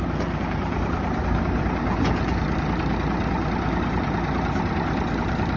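1990 Peterbilt 379's diesel engine idling steadily.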